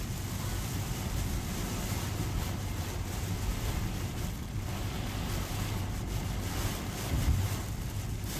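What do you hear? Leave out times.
Heavy rain falling on a car's roof and windscreen, heard inside the cabin, over steady tyre and road noise on a flooded road.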